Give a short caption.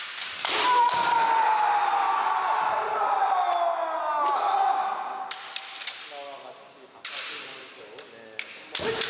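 Kendo sparring: sharp cracks of bamboo shinai strikes and stamping feet on a wooden floor, echoing through a large hall.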